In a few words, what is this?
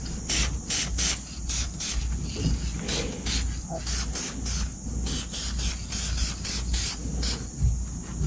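spray can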